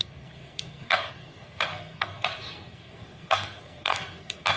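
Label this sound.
hair clipper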